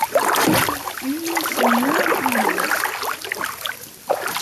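Kayak paddle working the water, with one sharp splash or knock about half a second in and softer water noise after.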